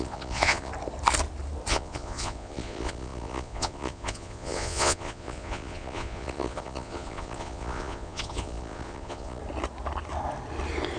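A person eating close to the microphone: biting and chewing, with sharp clicks and scrapes packed into the first half and softer chewing after.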